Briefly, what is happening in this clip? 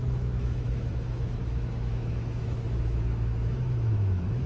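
Turbocharged 4G63 four-cylinder engine of a 1998 Eagle Talon TSI AWD under way.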